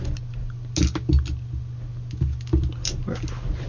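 Light clicks and taps of small nail art brushes being picked up, handled and set down, about half a dozen scattered knocks, over a steady low hum.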